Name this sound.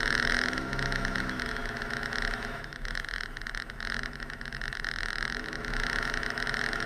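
diesel truck engine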